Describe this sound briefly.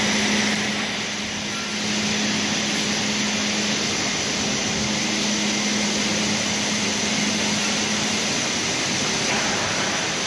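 Loud steady machinery noise of an automated lumber saw and roller-conveyor line.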